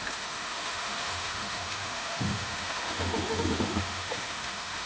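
Semolina pua batter frying in oil in a pan on a low-to-medium flame: a faint, steady sizzle of oil bubbling around the batter.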